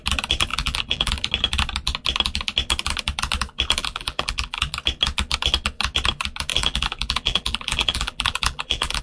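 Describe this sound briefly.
Continuous fast typing on a stock Royal Kludge RK61 mechanical keyboard with RK Red linear switches and OEM-profile double-shot ABS keycaps: a dense, unbroken stream of key strikes.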